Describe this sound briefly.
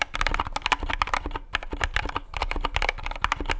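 Continuous fast typing on an Akko ACR59 mechanical keyboard with Akko CS Jelly White linear switches and PBT doubleshot keycaps.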